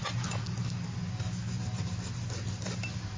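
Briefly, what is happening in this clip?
Cleaver blade scraping the scales off a whole fish on a wooden chopping board: a run of rasping strokes.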